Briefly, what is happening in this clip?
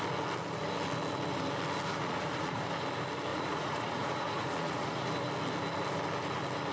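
Hughes 500 helicopter running steadily, its turbine engine and rotor making a constant loud drone while it pulls line through the stringing blocks.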